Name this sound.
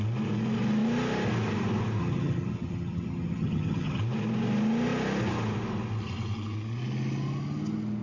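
car engine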